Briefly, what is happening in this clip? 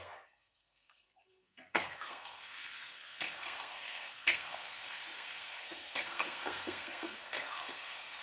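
A steel spoon clinks several times against a steel bowl and pot as yogurt is spooned into the pot.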